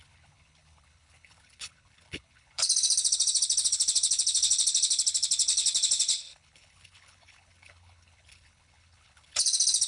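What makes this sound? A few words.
katydid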